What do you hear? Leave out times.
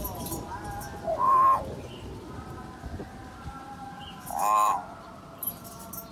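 Common hill myna calling.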